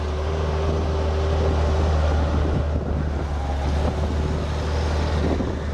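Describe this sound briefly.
1997 Bobcat 763 skid steer's Kubota four-cylinder diesel engine running steadily as the machine drives and turns.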